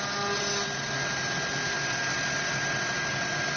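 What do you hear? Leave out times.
Avid CNC router's spindle running while its small end mill cuts into a wooden board: a steady whine over a continuous cutting noise.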